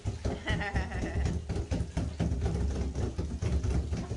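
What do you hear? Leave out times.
Wet hands slapping and patting a bathtub wall over and over in quick, uneven strokes.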